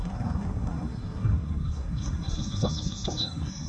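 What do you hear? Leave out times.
A songbird sings a quick run of about eight repeated high notes.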